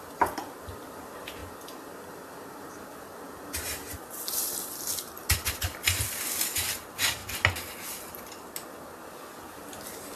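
Hands pressing a pork cutlet into a tray of dry panko breadcrumbs, a crisp crunching rustle in bursts that is loudest about halfway through. A single sharp tap comes about half a second in.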